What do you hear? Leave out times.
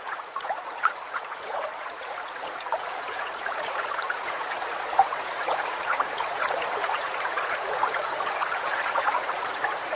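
Running water trickling and babbling steadily, with many small splashes and drips.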